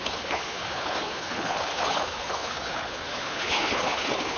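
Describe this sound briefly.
Small lake waves lapping against the shore in a steady, gently swelling wash, with wind blowing over it.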